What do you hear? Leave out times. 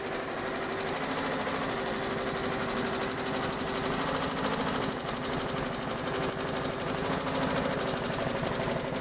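HSW single-head 12-needle computerized embroidery machine stitching.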